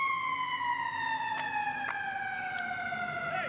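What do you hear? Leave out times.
Fire engine siren wailing.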